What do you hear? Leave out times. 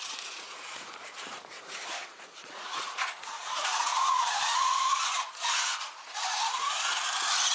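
Radio-controlled mini truck driving on a dirt track. Its motor and gears give a high-pitched whine that rises and falls with the throttle, cutting out briefly now and then, with tyre noise on the dirt.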